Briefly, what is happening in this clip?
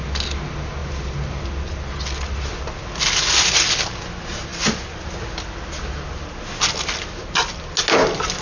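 Hands handling things on a kitchen countertop.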